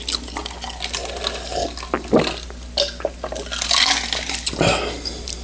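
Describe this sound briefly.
Close-miked drinking from a glass.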